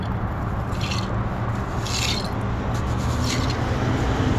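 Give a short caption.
Push broom sweeping crash debris and oil absorbent across a grooved concrete road, five short scraping strokes over a steady low rumble.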